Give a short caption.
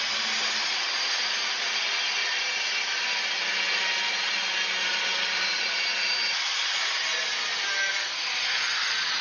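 Electric angle grinder with a cut-off disc cutting through galvanized steel pipe.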